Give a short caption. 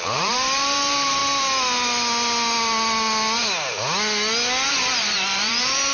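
Large two-stroke chainsaw running at full throttle, cutting into the trunk of a giant tree.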